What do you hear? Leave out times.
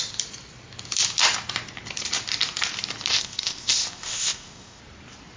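Thin clear plastic sleeve being peeled open and crinkled by hand as a card is pulled out of it.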